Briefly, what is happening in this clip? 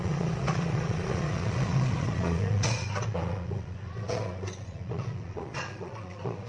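Indistinct voices at a busy market stall.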